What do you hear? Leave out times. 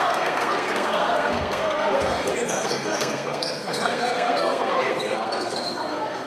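Basketball game play in a gymnasium: the ball bouncing on the wooden floor among many short knocks, under steady talk and calls from players and spectators, all echoing in the hall.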